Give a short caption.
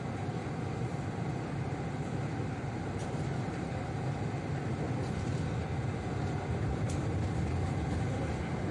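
Cercanías commuter train running slowly, heard from inside the carriage.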